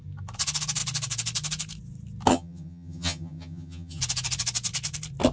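Screwdriver backing screws out of a Ridgid 18V Hyper lithium-ion battery pack's plastic case: two runs of rapid, evenly spaced clicking, each ending with a single sharp clink as a screw is set down on the wooden bench. A low hum runs underneath.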